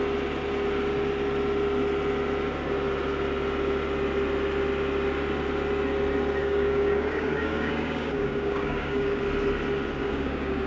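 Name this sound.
motor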